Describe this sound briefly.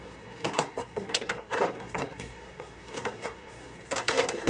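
Embossed sheet-metal heat shield being worked off its studs and pulled free: irregular metallic clinking, scraping and crinkling.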